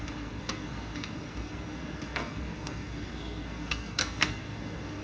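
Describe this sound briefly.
Scattered sharp plastic clicks and taps as a hand turns and seats the plastic back-grill knob on a Xiaomi Mi Smart Standing Fan 2, over a steady low hum.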